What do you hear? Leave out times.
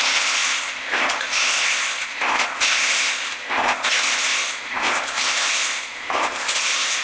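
Wooden wheelbarrow rattles (Czech Easter řehtačky) pushed along a paved street, many at once. Their ratchets make a loud, continuous, crackling clatter. The rattling stands in for church bells, which are silent from Maundy Thursday to Easter.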